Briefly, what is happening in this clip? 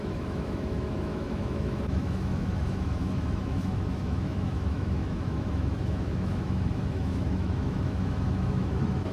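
Steady drone of running bakery machinery: a low, even hum with a noisy rush over it, unbroken throughout.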